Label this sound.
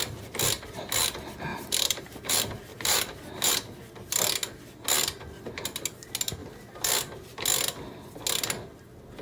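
ratchet wrench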